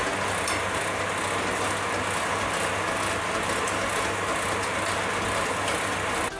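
Steady hiss and low hum of milk thickened with milk powder cooking down in a steel kadhai on a gas stove, stirred with a metal spatula as it reduces to khoya.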